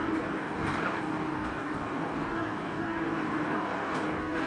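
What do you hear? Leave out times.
Mitsubishi Fuso Rosa minibus (TPG-BE640GSAJ) running on its route, heard from on board: a steady diesel engine drone under road and cabin noise. A few sharp rattles or knocks from the body come through.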